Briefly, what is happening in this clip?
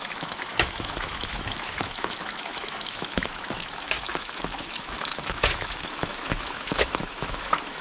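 Steady rain falling.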